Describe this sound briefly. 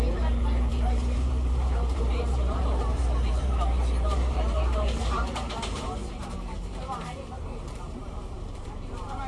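Alexander Dennis Enviro500 MMC double-decker bus's Cummins ISL8.9 diesel engine running on the move, heard inside the bus.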